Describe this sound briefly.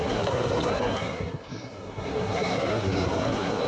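Motorcycle on the move.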